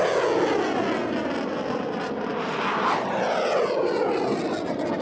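Iskander-M missile's solid-fuel rocket motor running at full thrust as the missile climbs away after launch: a loud, continuous rushing noise whose pitch seems to sweep down and then back up about three seconds in.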